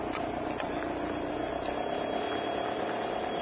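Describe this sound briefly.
Electric Jeep conversion's drive system humming steadily.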